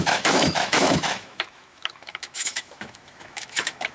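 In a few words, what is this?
shotgun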